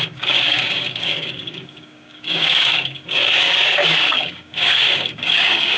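The gantry and carriage of an MPCNC router are pushed by hand along steel tube rails, their bearings rolling and rattling. The sound comes in repeated strokes, each about a second long, with short pauses between them.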